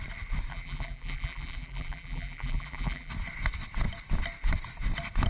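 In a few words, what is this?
footsteps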